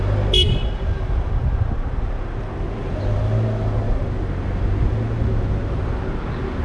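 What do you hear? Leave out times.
A car driving slowly through town streets, with steady road and engine noise and the engine hum rising and falling.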